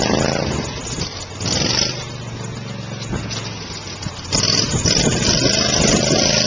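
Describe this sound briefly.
Lifted off-road golf cart driving on dirt trails, its motor revving up and down.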